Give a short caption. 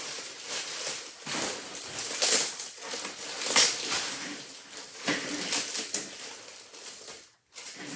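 Plastic mailer bags and clear poly garment bags crinkling and rustling as they are handled and opened, in irregular bursts.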